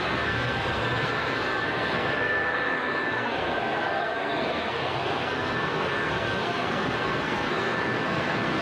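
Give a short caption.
O-scale model freight train rolling past close by on metal track, a steady rumble of wheels and motors.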